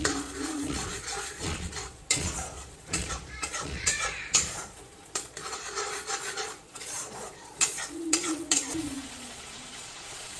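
Flat metal spatula scraping and clattering against a metal kadhai as a thick masala paste is stirred and fried, with a light sizzle underneath. The knocks and scrapes come irregularly throughout.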